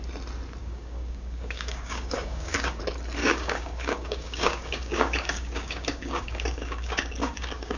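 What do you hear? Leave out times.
Close-miked biting and chewing of a deep-fried, breaded cheese pork cutlet on a stick, the crisp crust crunching.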